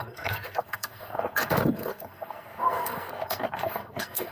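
Scattered knocks and scrapes of rocks and shells being shifted and handled among shore boulders while searching for ormers, with one louder thump a little under two seconds in.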